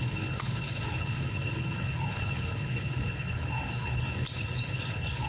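Steady high-pitched insect drone of crickets or cicadas in the trees, over a low rumble, with two sharp clicks, one just after the start and one about four and a half seconds in.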